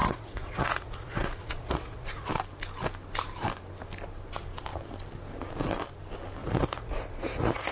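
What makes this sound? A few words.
ice crunching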